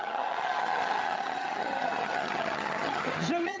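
Audience applauding and cheering: dense, steady clapping with a few voices calling out over it. Speech starts again near the end.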